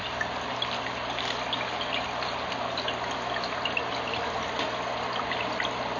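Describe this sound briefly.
Steady trickle and splash of aquarium water, the kind a filter outflow makes falling into the tank, over a low steady hum, with faint scattered clicks.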